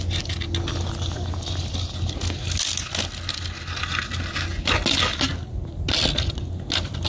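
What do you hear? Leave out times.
Dry sticks and brushwood cracking and rustling as they are gathered off dry ground, with a few sharp snaps spread through.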